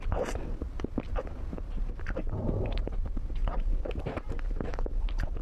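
Close-miked eating of a cream mousse cake: irregular lip smacks and mouth clicks of chewing soft cream and sponge, several a second, over a steady low hum.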